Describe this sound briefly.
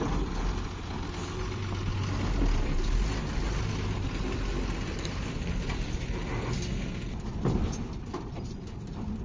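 Diesel engine of a borewell drilling rig truck running steadily as the truck drives slowly over rough, stony ground, with a few sharp knocks from the body jolting over the bumps.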